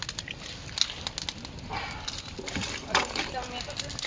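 A small fire of dry grass tinder and thin wood splinters burning, with irregular sharp crackles and pops.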